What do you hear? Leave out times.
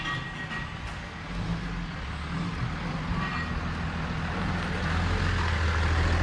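Cummins turbo-diesel in a Ram 2500 pickup idling.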